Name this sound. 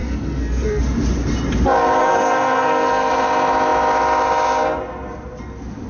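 freight train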